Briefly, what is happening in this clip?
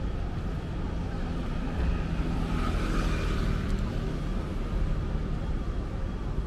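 City street ambience: steady traffic noise.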